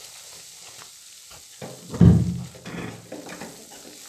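Gram flour frying in hot ghee in a kadhai, a steady sizzle, while a wooden spatula stirs and scrapes it around the pan. A loud clunk about two seconds in.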